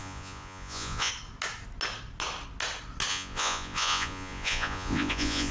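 Hammer striking a hardened latex-modified mortar patch on a concrete floor, about nine sharp blows at roughly two and a half a second, starting after a second and a half and stopping near the end. The blows are knocking the patch loose to test how well it has bonded to the latex-primed floor.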